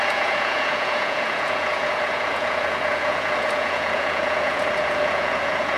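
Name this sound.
diesel locomotive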